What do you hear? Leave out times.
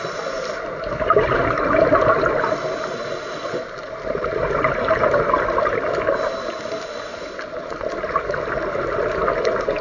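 Scuba diver breathing through a regulator underwater.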